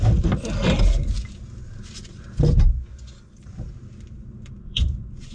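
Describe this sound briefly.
Plastic knocks, clicks and scraping of PVC drain pipe and trap fittings being handled and fitted together under a kitchen sink, in irregular bursts with a few sharper knocks.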